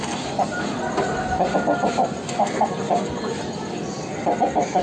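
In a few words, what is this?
rooster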